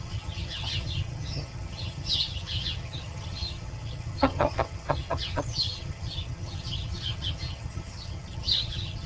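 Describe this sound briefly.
Crickets chirping in many short, high-pitched bursts, scattered irregularly throughout.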